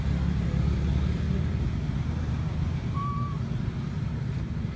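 Low, steady rumble of an engine running, easing slightly after about three seconds, with a single short high chirp about three seconds in.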